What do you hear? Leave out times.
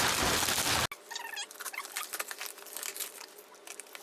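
Plastic mailer bag crinkling as it is torn open.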